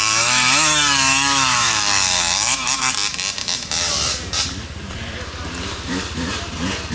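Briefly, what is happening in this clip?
Dirt bike engines revving hard under load on a steep hill climb.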